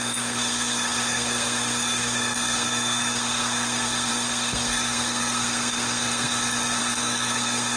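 A steady hum made of several fixed tones over an even hiss, with a faint low thump about four and a half seconds in.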